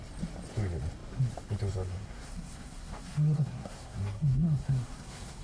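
Low-pitched, indistinct male voice talking in short broken phrases, the loudest about three and four and a half seconds in, over a steady low rumble.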